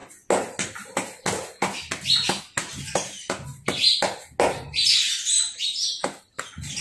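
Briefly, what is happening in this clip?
Bare hands patting a ball of pearl millet and sorghum dough flat between the palms to shape a rotla.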